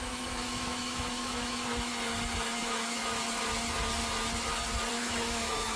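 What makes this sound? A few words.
electric screwdriver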